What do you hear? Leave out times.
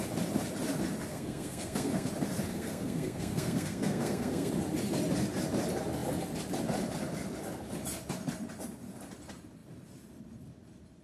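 Freight train of covered hopper wagons loaded with lime rolling past, wheels clicking and clattering over the rail joints under a steady rumble.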